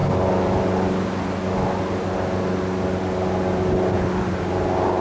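Boat engine running steadily: a low, even hum with several steady tones above it.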